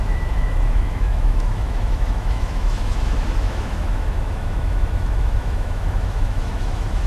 Dunkerque Port Ouest - DK Port Ouest
Dunkerque Port Ouest. Docks, unloading cargo ships. Zoom H2.
15 April 2009, 23:08